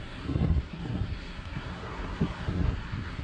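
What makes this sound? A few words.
wind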